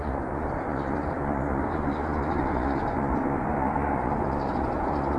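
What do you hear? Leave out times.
Steady outdoor background rumble, even throughout, with faint high chirps now and then.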